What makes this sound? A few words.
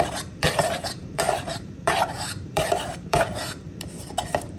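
spoon stirring pan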